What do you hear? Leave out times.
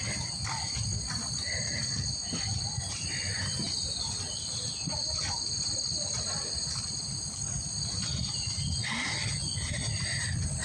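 Insects buzzing steadily in several high tones, with footsteps on a dirt trail underneath.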